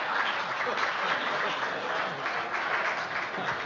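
Audience applauding steadily in response to a joke's punchline, with a few voices among the clapping.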